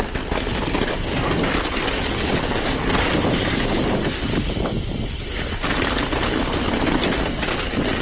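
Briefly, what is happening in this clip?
Wind buffeting the microphone of a mountain bike descending dirt singletrack at speed, with steady tyre noise and frequent knocks and rattles from the bike over roots and rocks.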